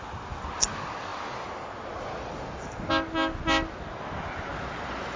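Horn of an approaching articulated lorry giving three short toots about three seconds in, over steady road and engine noise. A single sharp click comes near the start.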